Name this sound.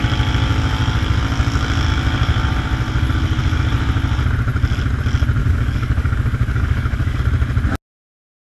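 ATV engine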